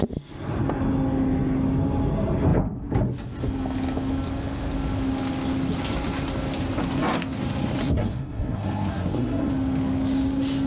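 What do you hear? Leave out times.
McNeilus rear-loader garbage truck running a packing cycle: the hydraulic packer panel sweeps and crushes bags of trash out of the hopper, with a steady hydraulic whine and metal clanks and crunches.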